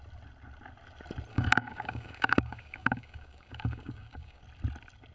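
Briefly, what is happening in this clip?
Muffled water sloshing and bubbling heard through an action camera's underwater housing just below the ice at a dive hole.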